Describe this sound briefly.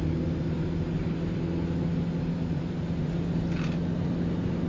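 Car engine and road noise heard from inside a moving car: a steady low drone whose engine note shifts a little as the car drives on.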